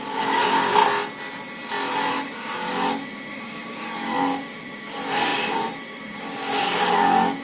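Parting tool cutting a groove into a wooden blank spinning on a lathe, in about seven short cuts of under a second each, over a faint steady hum from the lathe.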